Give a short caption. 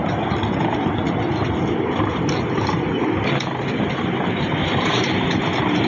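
Concrete spun-pipe machine running, its steel mould turning on the drive wheels with a steady, dense machine noise.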